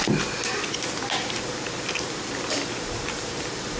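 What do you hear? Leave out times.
Pliers crimping the cut end of a plastic spiral binding coil.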